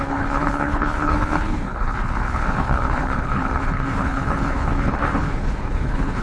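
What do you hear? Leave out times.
Motorcycle ridden at road speed, heard from the rider's seat.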